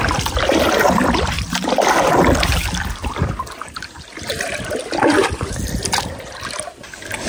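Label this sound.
water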